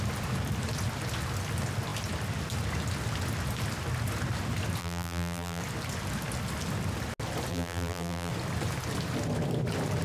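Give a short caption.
Steady rain falling, with low rolling thunder rumbling underneath.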